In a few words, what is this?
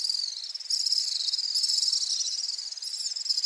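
house swift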